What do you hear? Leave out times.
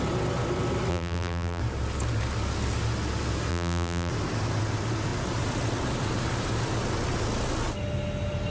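Helicopter in flight heard from inside the cabin: a steady turbine whine over the low thrum of the rotor.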